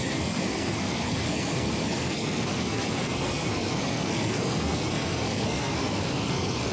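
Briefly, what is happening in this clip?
Rushing water of a rocky stream cascading over boulders, a loud, steady rush that does not change.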